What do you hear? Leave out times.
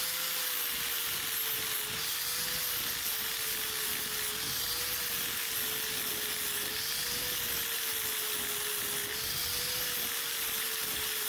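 Electric angle grinder with an 80-grit flap wheel running steadily while shaving the rubber sidewall lugs off a Super Swamper RC crawler tire with a light touch.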